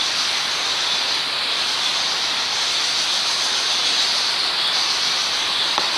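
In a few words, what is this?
insects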